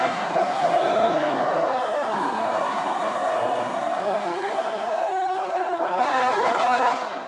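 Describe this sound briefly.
Fire engine siren wailing.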